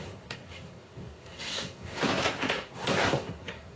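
Things being handled and moved about: a couple of light knocks, then three short scraping, rustling noises in the second half.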